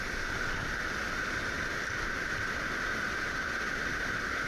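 Steady hiss of water, even throughout with nothing standing out.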